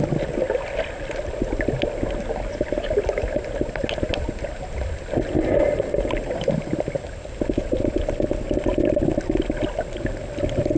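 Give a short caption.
Muffled underwater water noise, irregular gurgling and sloshing heard from below the surface.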